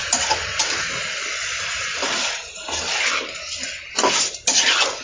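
Chicken in green masala sizzling in a hot metal pan. In the second half a spatula stirs it, scraping against the pan a few times.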